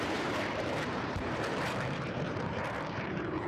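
Panavia Tornado GR4's twin RB199 turbofan engines in reheat (afterburner): a loud, steady jet roar with a crackling edge.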